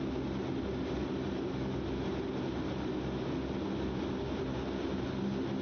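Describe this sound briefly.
Cabin of a DHC-8 Q400 turboprop taxiing: its Pratt & Whitney PW150A engines and six-bladed propellers give a steady drone made of several low, steady tones.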